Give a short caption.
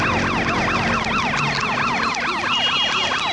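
Film soundtrack.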